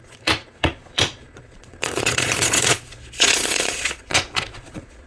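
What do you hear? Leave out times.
Tarot cards being shuffled by hand close to the microphone.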